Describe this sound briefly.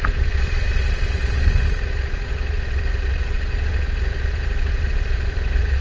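Motorcycle engines idling at a standstill: a steady low rumble.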